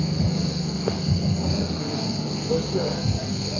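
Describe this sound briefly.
Cicadas droning steadily in the trees, a continuous high-pitched shrill.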